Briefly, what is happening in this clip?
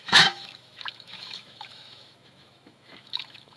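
Hands working through wet mud and water in a fine mesh fishing net: wet sloshing and small splashes.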